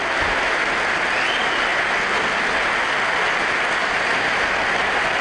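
Football stadium crowd cheering and applauding, a steady dense wash of noise that fades in at the start and then holds level.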